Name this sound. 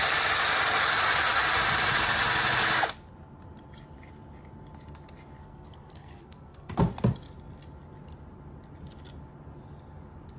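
drill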